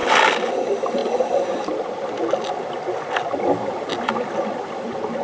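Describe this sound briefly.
Underwater ambience around scuba divers: regulator exhalations send out gurgling bubble bursts.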